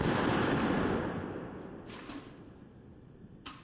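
A 9mm pistol shot from a Glock 19 fitted with a Radian Ramjet barrel and Afterburner compensator, at once followed by a spray paint can bursting: a loud whoosh of escaping paint and propellant that fades over about two seconds. Two shorter sharp sounds follow, one about two seconds in and one near the end.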